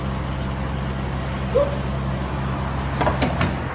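Fuel pump's motor humming steadily, then a quick series of clicks and knocks about three seconds in as the nozzle is pulled from the filler and hung back on the pump. The hum stops near the end as the nozzle is hung up.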